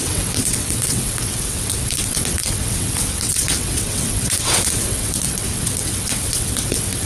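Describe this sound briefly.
Campfire crackling faintly, with sharp irregular pops and snaps from the burning wood.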